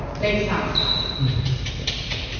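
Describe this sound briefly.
Sports hall sounds: faint, broken voices, two short high-pitched squeaks of trainers on the wooden court floor, and a few sharp knocks, all with the echo of a large hall.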